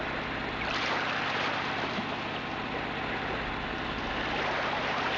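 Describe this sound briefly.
Dive boat's engine running steadily underway.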